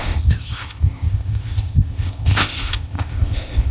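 Gloved hand scraping and pulling loose ashy soil away from a buried glass bottle: faint, irregular crunching and rustling, with a few small knocks, the sharpest about halfway through.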